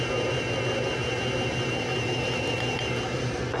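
Electric stand mixer running steadily as it beats cake batter, a steady motor hum with a constant high-pitched whine. A few light clicks near the end.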